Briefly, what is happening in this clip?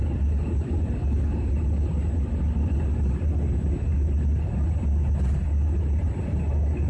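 A passenger train running along the track, heard from its rear end: a steady low rumble of wheels on rail.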